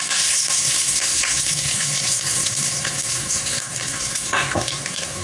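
Hot oil sizzling in a pan as a tempering of mustard seeds, chana dal, curry leaves and green chillies fries, with frequent small crackles and one louder pop about four and a half seconds in.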